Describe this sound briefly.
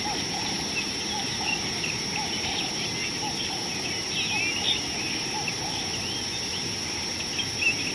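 A chorus of small birds chirping and calling, short calls overlapping throughout, over a steady high-pitched drone.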